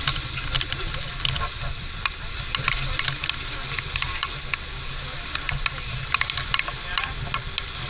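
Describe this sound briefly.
Water taxi's engine running steadily as the boat moves along, with many sharp, irregular taps of water drops striking close by.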